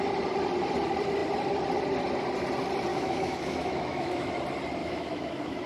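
Singapore MRT North South Line train heard from inside the carriage: a steady rumble and rush of running noise with a motor whine that falls slightly in pitch and fades near the end as the train slows for a station.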